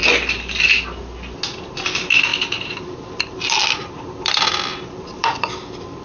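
Red tablets shaken out of a plastic pill bottle, rattling inside it and clicking as they drop onto a hard surface, in about five separate bursts ending with a single sharp click.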